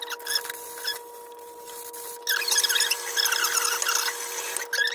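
Tap water running into a bathroom sink while hands rub a freshly wet-sanded tumbler under the stream, with bursts of short squeaks of skin on the wet cup, busiest through the middle. A steady hum runs underneath.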